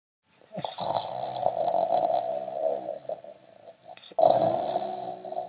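A person snoring: two long snores, the first starting about half a second in and lasting about three seconds, the second shorter, near the end.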